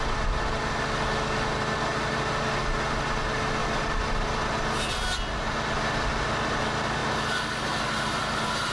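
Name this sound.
air compressor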